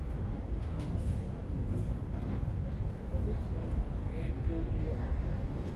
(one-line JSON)
{"title": "Bahnhofplatz, Kaffee mit Aussicht auf Trams und Menschen", "date": "2011-07-08 13:10:00", "description": "französisch angehauchtes Kaffee mit Aussicht auf Touristen und ein- und ausströmenden Menschen Bahnhof Basel", "latitude": "47.55", "longitude": "7.59", "altitude": "279", "timezone": "Europe/Zurich"}